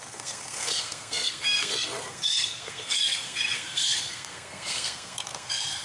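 Dry leaf litter rustling and crackling under a foraging long-tailed macaque, mixed with a quick run of short, high, arching chirps that are loudest in the middle.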